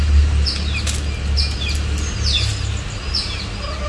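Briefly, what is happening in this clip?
Birds chirping.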